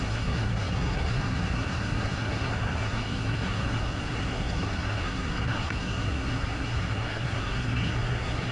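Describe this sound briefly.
Motorcycle engine running steadily as the bike rides along, under a constant rush of road and wind noise.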